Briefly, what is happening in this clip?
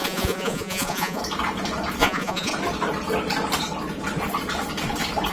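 Kitchen faucet running into a sink while dried chiles are rinsed by hand under the stream, with frequent small irregular splashes and drips.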